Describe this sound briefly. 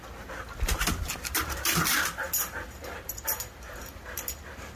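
Husky panting rapidly and unevenly close to the microphone.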